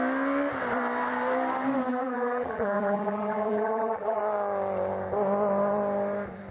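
Peugeot 106 rally car's engine revving hard under acceleration, its pitch climbing and falling back at each of several gear changes. It gets quieter near the end as the car draws away.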